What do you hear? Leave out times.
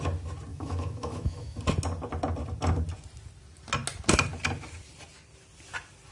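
A screwdriver turning and working loose the bolts that hold wire lugs on an inverter's MOSFET heatsink: small irregular metallic clicks and rubbing.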